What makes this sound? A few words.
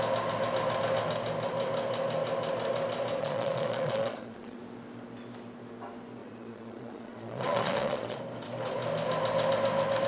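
sewing machine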